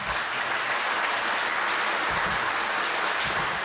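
Audience applauding steadily, tapering off near the end.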